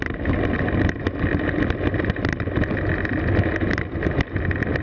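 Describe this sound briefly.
Classic two-stroke scooter engine running steadily under way, heard on board the scooter, mixed with road rumble and frequent small knocks from riding over a rough gravel road.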